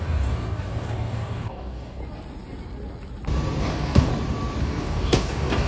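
A low, steady rumble of an airport terminal corridor. From about three and a half seconds in, a luggage carousel is running, with a mechanical rumble and a few sharp clacks from its moving slats.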